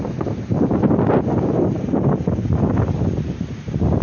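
Wind buffeting the microphone in gusts over choppy sea surf.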